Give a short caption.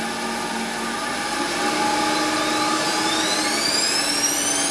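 Belt-driven Hodson and Gault 110 V DC generator set and the universal motor it feeds running up to speed.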